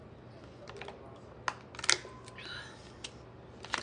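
A few sharp clicks and crackles from a thin plastic water bottle being gripped and its cap twisted, as water is drunk to swallow a supplement pill.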